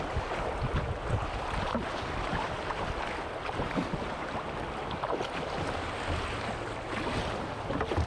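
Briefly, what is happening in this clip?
River water rushing and splashing through riffles around a kayak's hull, with wind buffeting the microphone.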